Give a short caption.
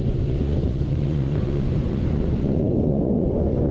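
Sport motorcycle engine running at a steady cruise, heard on board the bike as a loud, steady low drone with road noise.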